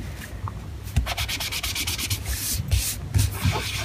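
Foam sponge rubbed and dabbed over embossed cardstock to apply ink: a faint series of short scratchy rubbing strokes, starting about a second in.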